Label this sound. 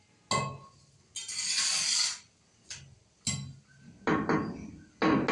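hammer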